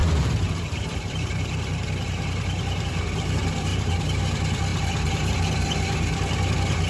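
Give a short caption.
1967 Willys Rural's six-cylinder engine running.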